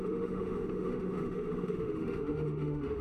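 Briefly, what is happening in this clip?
Snowmobile engine running under steady throttle while riding.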